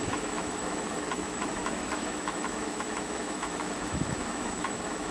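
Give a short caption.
French mantle clock movement with a visible escapement ticking steadily.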